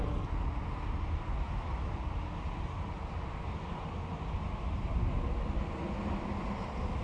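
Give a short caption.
Vehicle engines running and traffic passing on a highway, over a constant low rumble.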